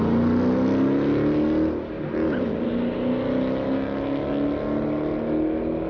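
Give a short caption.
Dodge Challenger's V8 at full throttle launching down a drag strip.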